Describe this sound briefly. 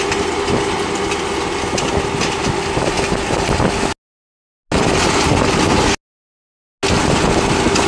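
Skid-steer loader's engine running steadily with a hum, driving a hydraulic rotary disc attachment through loose dirt.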